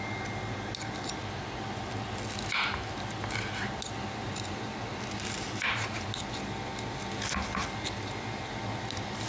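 A knife crunching through the crackling skin of crispy fried pork belly (bagnet) and knocking on a wooden cutting board. There are sharp cracks about every two to three seconds, two close together near the end. A steady low hum sits under them.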